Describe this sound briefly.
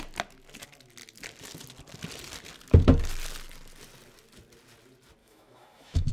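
Plastic wrapping crinkling and tearing as a trading-card tin is unwrapped by hand, with sharp clicks and a couple of knocks from handling.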